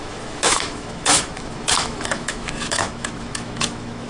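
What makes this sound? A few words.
scraper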